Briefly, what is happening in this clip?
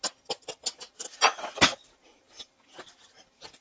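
Narrow chisel paring and scraping the corners of a routed hinge recess in a wooden tabletop: a run of short, irregular scrapes and ticks.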